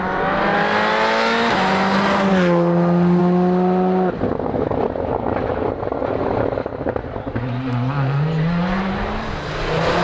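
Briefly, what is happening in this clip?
Rally cars, among them a Škoda Fabia R5, an Audi quattro and a Peugeot 208 T16, driven flat out one after another on a stage. Each engine revs high, climbing and dropping as the driver shifts gears and lifts, with tyres scrabbling on a loose surface.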